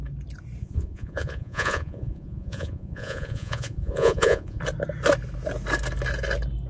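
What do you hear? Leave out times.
Close-up chewing and crunching of fast food.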